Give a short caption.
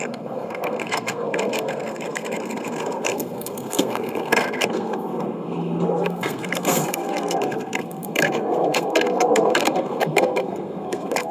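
Brass hose bib stem handled and threaded into the valve body by hand.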